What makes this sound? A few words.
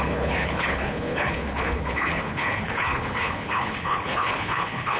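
dog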